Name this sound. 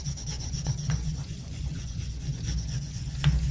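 knife on whetstone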